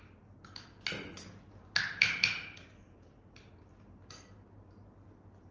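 Sharp taps and clinks of tableware being handled. The three loudest come in quick succession about one and a half seconds in, with fainter clicks before and after.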